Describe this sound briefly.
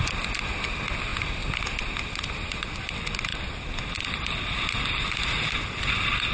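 Wind-driven rain pattering on a GoPro's waterproof housing: irregular sharp ticks over a steady muffled rush of wind and surf.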